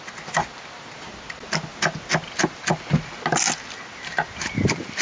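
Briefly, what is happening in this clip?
Large knife chopping shelled walnuts on a thick wooden board: a run of sharp knocks of the blade on the wood.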